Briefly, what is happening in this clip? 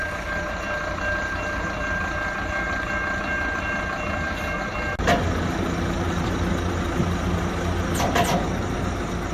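Tilt-tray tow truck working at a crash scene: its engine runs throughout.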